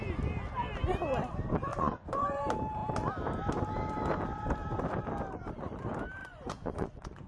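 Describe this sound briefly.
Players and spectators shouting and cheering during a softball play, with long drawn-out calls and scattered sharp clicks or knocks.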